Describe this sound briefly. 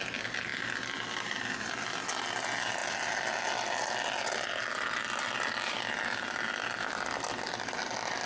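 Professional spray foam gun dispensing a bead of expanding foam with the flow dialled up.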